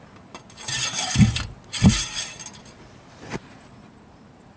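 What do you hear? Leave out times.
Two short bursts of metallic clinking and scraping from handling, each ending in a low thump.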